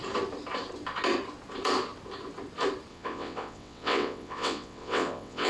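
Light, irregular clicks and knocks, roughly one or two a second, from a portable gas heater's housing and gas hose fitting being handled and set in place.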